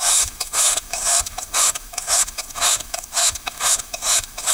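A high-carbon steel knife blade stroked back and forth across a flat sharpening stone, about ten even rasping strokes at roughly two a second, grinding an edge before honing.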